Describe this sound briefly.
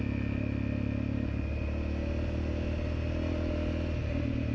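Dirt bike engine running while riding.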